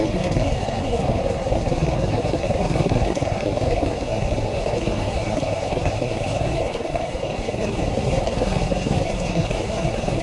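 1947 BSA B31's single-cylinder four-stroke engine running steadily with an even, fast beat and no change in revs.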